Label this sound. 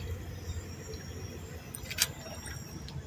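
water splash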